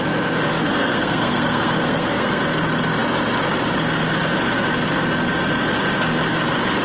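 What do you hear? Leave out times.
Dixie Chopper zero-turn mower running steadily with its blades engaged, pushing and chopping up dry leaves. A constant engine drone carries a steady high whine above it, with no change in speed.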